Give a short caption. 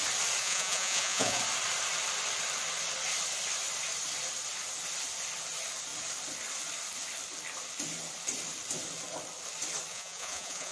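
Ground masala paste poured from a mixer-grinder jar into hot oil in a steel kadai, starting with a sudden loud sizzle that slowly dies down as it fries. A spatula knocks and scrapes against the pan now and then.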